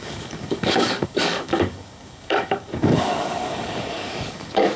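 A handful of light knocks and clicks, spaced irregularly, as parts and tools are handled at a motorcycle on the workbench.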